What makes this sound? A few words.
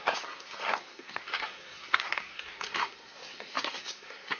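footsteps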